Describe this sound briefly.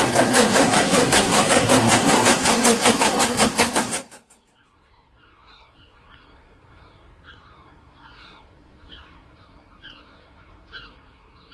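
Narrow-gauge steam locomotive working hard.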